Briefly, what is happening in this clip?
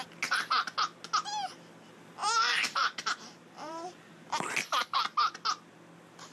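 A baby giggling in short repeated bursts of laughter.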